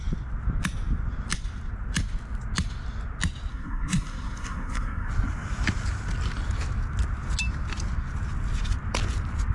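Steel rock hammer striking a large rock block: seven sharp, evenly spaced blows, about one every two-thirds of a second, then two more single strikes later.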